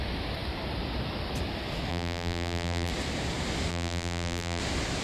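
Steady rushing wash of surf and shallow sea water splashing around the legs as the detectorist wades.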